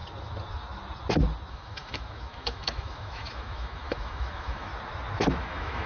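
Two test shots from a compound bowfishing bow, about four seconds apart: each a single sharp snap of the bowstring on release, merged with the arrow striking a foam block target. The shots are for checking arrow flight while tuning the nock point, and they fly nock high.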